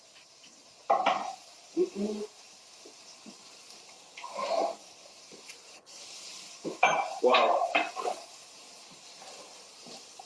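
Dishes and kitchen utensils clinking and knocking against a plate and counter, a few separate clatters with quieter gaps between, the busiest cluster about six and a half to seven and a half seconds in.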